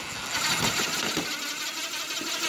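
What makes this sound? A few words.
power drill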